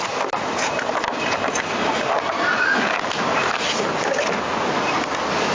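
Wind buffeting the microphone in a steady rumbling rush, with a few light crackles and clicks of a clear plastic blister tray being handled.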